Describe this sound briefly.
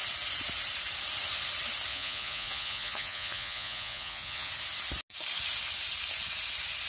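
Pieces of grass carp and nola fish frying in hot oil in an iron karahi, a steady sizzling hiss with a few light scrapes of a metal spatula turning them.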